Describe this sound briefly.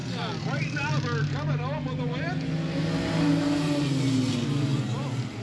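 Renegade-class stock cars racing on a short oval. The engines rise and fall in pitch again and again as the cars go through the turns and pass close by.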